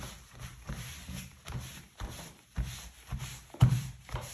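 Wet cotton cloth wiped back and forth along a Douglas fir board in rhythmic strokes, about two a second, each a short scratchy swish with a light knock. The wood is being wetted to raise the grain before oiling.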